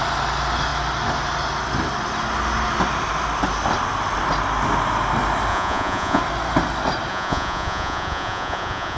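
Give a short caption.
Diesel multiple unit 222M-001 idling with a steady whine.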